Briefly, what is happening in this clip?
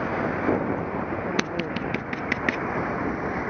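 Wind rushing over a bicycle-mounted camera's microphone while riding along a road, steady throughout.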